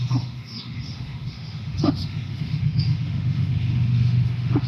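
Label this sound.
chicken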